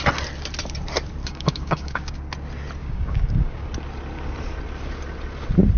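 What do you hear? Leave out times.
A hooked panfish being landed on rod and reel: scattered sharp clicks and splashes over a steady low rumble.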